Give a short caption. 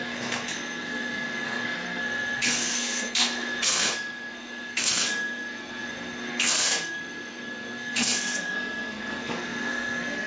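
MIG welder tack-welding cracks in the thin sheet steel of a 1974 MGB front valance, set turned down for the thin metal.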